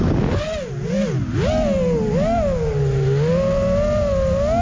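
FPV racing quadcopter's brushless motors whining as the drone flies. The pitch swings up and down several times with the throttle, then climbs steadily near the end.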